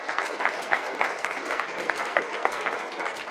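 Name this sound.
applause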